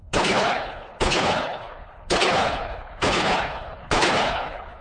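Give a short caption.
Huldra Mark IV piston-driven AR-15 carbine in 5.45×39 firing Russian military surplus ammunition.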